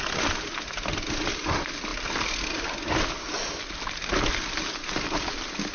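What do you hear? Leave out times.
Mountain bike ridden over a rough trail: a steady rattle and rumble from tyres, chain and frame, broken by irregular loud knocks as the bike hits bumps.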